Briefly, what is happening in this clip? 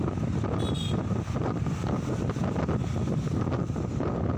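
Wind buffeting the microphone over the steady rumble of a moving vehicle and road traffic, heard from an open vehicle window.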